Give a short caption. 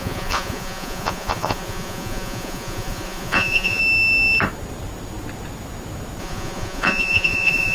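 Multimeter continuity tester beeping as its probes touch points on a circuit board: a few sharp clicks.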